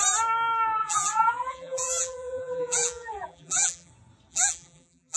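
Husky-Samoyed mix howling once, a long call of about three and a half seconds that rises slightly and then settles, set off by a squeaky dog toy. The toy is squeezed about once a second, and the squeaks go on after the howl stops.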